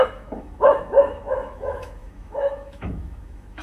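A dog barking, a string of about six short barks in the first three seconds, with a click near the end.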